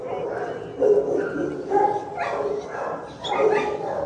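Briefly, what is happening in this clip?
Dogs barking and whining in a shelter kennel block, a steady jumble of dog sounds.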